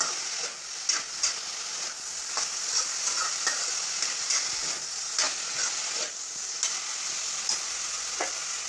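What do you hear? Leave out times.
Pork pieces sizzling in oil in a steel kadai, with a metal spoon scraping and tapping the pan as they are stirred.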